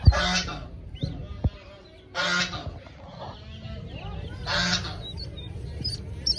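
Brooding hen duck giving three harsh, raspy calls about two seconds apart, with ducklings peeping faintly near the end.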